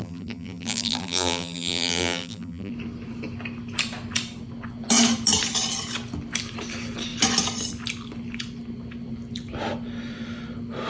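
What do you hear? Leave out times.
A person slurping and chewing Neoguri instant ramyeon noodles: long slurps in separate pulls.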